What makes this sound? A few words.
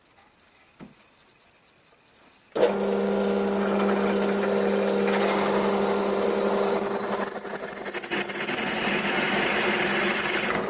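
drill press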